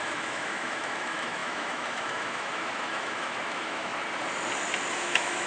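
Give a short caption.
HO scale model trains running on the layout: a faint, steady whir of motors and wheels on the rails that grows slowly louder.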